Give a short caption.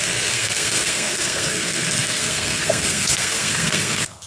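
Bacon frying in a pan.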